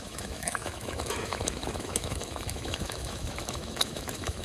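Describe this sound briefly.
Pot of rice boiling and bubbling while a metal skimmer is stirred through it, with scattered small clicks throughout.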